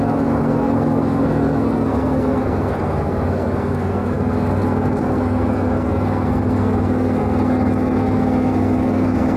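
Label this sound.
powerboat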